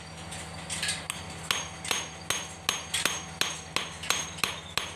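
A hammer strikes a small steel shaft key laid on a steel plate, with sharp metal-on-metal blows at about two to three a second. The key is being peened flatter because it was loose in the pulley's keyway, so that it will fit tight. A steady low hum runs underneath.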